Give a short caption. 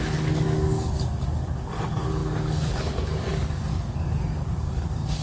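A low, steady mechanical hum that swells and fades a few times.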